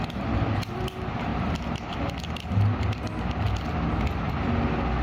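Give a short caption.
Metallised anti-static bag crinkling and crackling in the hands as it is opened and a small sensor module is pulled out, over a steady low rumble.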